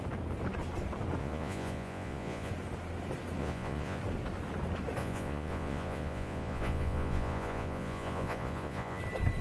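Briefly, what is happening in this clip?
Passenger train running along the track, heard from a carriage window.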